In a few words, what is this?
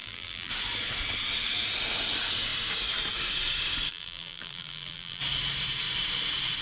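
griddle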